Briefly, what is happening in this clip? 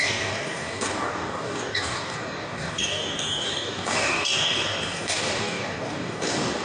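Badminton doubles rally in a large, echoing hall: a string of sharp racket strikes on the shuttlecock, with court shoes squeaking and footsteps on the mat.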